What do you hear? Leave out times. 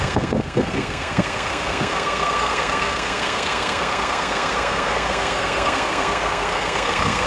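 First Great Western diesel multiple unit approaching and passing close by on the rails.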